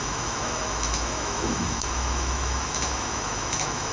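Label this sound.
computer mouse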